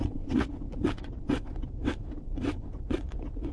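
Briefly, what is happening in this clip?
Ruffles ridged potato chips being chewed.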